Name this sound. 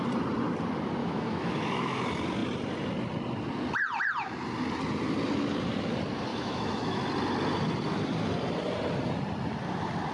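police car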